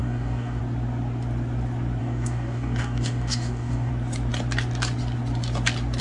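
Tarot cards being shuffled or handled by hand: a run of light, crisp clicks that starts about halfway through, over a steady low hum.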